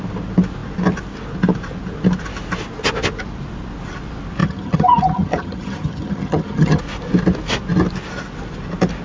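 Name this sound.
wood carving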